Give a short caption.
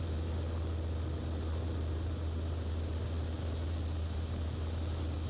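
Cessna 140A's piston engine and propeller running with a steady low drone, holding the same pitch and level throughout.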